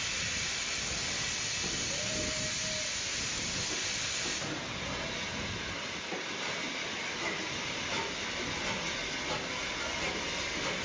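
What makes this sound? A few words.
steam locomotive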